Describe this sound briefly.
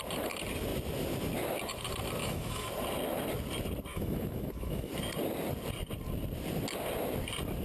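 Loud wind rushing and buffeting over the microphone of a camera mounted on a spinning thrill ride, coming in suddenly as the ride gathers speed and swelling in gusts as the arm swings.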